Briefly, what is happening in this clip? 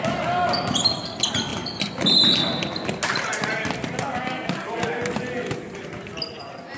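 A basketball bouncing and being dribbled on a hardwood gym floor, with many short sharp bounces. Voices of players, coaches and spectators call and talk throughout, echoing in the large gymnasium.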